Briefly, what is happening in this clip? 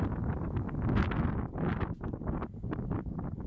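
Wind buffeting the microphone: a gusty, low-heavy rush with sharp flutters.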